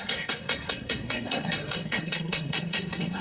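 Metal spatula blades striking a flat iron tawa griddle as minced mutton is chopped on it: the rapid takatak clatter, about six sharp strikes a second. A low steady engine hum runs underneath.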